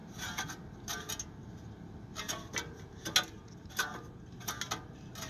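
Irregular metallic clinks and knocks, about a dozen over several seconds, as the steel parts of a homemade bomb-shaped prop, a gas-cylinder body and pipe tail fins, are shifted and fitted together by hand; the loudest knock comes about three seconds in.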